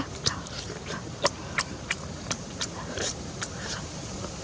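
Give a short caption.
Lip-smacking and chewing as a person eats grilled catfish by hand: a run of short wet smacks and clicks.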